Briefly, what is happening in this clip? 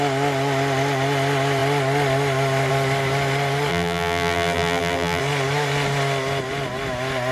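Petrol brush cutter engine running hard at high revs, driving a tiller attachment whose tines churn through garden soil.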